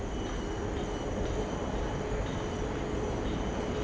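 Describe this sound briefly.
Steady, shrill high drone of cicadas in the forest canopy over a steady low rumble of wind and handling noise on a hand-held camera's microphone.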